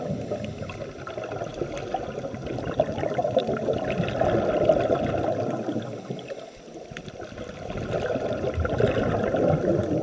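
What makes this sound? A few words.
scuba bubbles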